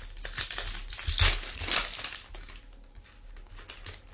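Foil trading-card pack wrapper crinkling and tearing as it is pulled open by hand, faint and crackly, busiest in the first couple of seconds.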